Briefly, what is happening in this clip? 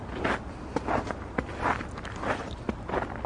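Quick, even footsteps in snow on a trail, a brisk walking pace.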